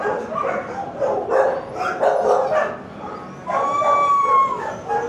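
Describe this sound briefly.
Shelter dogs barking over one another in a kennel block, with yips and a few drawn-out howls that bend up and down in pitch.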